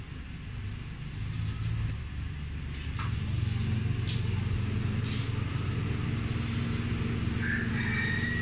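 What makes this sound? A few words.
rooster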